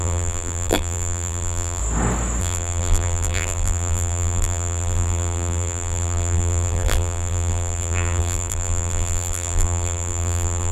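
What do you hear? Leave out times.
Steady, high-pitched chorus of insects trilling without a break, with a few sharp knocks standing out.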